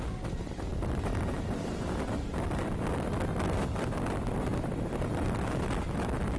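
Wind buffeting a microphone held out of a moving train carriage's window, over the low rumble of the train running along the track.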